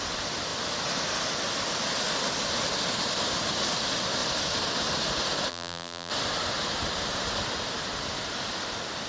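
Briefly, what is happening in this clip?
Ocean waves breaking on the shore.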